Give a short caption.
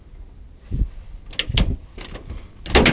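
Footsteps on worn stairs and a run of irregular knocks and clunks, ending in two loud clunks as a door is pulled open.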